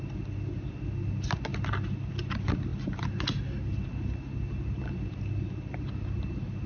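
Trading cards handled in the hands: a short run of light clicks and snaps about one and a half seconds in, as a card is slid off the front of the hand-held stack, over a faint steady hum.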